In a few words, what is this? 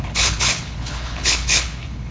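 aerosol spray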